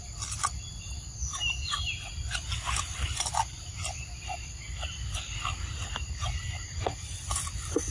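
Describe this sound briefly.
Macaque chewing and handling a green leafy shoot: scattered small clicks and crunches over a low outdoor rumble.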